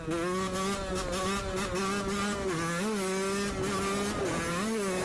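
125 cc two-stroke motorcycle engine held at high, fairly steady revs while the bike is wheelied, with a couple of quick throttle blips.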